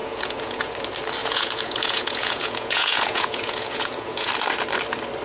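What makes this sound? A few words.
card pack wrapper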